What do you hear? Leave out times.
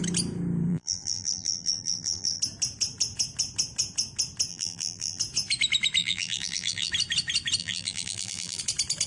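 Lovebird's ngekek: a long, unbroken run of rapid, shrill chattering chirps.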